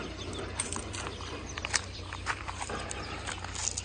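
A dog on a leash moving over loose gravel and stones: scattered clicks and scuffs of stones underfoot, over a steady low hum.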